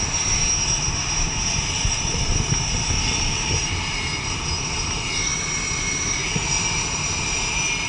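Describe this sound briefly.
F/A-18 jet engines running at taxi power: a steady loud rumble under high whining tones.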